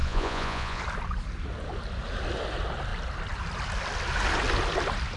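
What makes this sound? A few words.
waves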